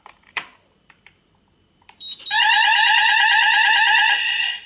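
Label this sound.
fire alarm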